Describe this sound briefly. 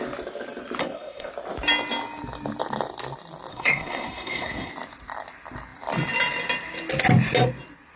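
Dishes and pots clinking and knocking against each other in scattered handling sounds.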